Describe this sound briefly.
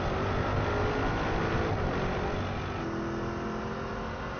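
Porsche Cayenne Turbo GT's twin-turbo 4.0-litre V8 under acceleration, heard through its sport exhaust.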